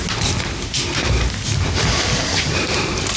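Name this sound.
footsteps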